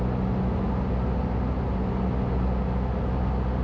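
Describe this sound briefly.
A Cessna light aircraft's piston engine and propeller drone steadily, heard inside the cabin.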